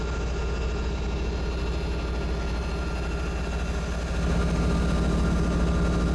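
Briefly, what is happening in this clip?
MBTA commuter rail train: a diesel locomotive running and bi-level coaches rolling past, a steady heavy low rumble with a thin high whine above it that swells and eases.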